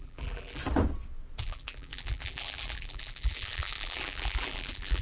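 Plastic wrapper of a pack of baseball cards crinkling and tearing as it is opened, in irregular bursts with the loudest rip near the end.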